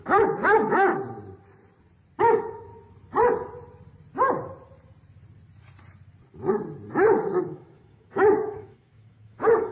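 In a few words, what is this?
dog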